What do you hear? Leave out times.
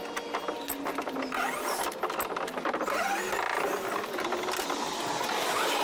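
Irregular clicks and light knocks of hand-tool work on a canoe's old wooden gunwale as the rotted gunwale is taken off.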